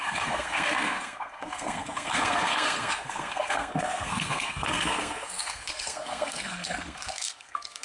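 Komodo dragons feeding on a deer: irregular wet tearing and squelching, with short sharp crackles.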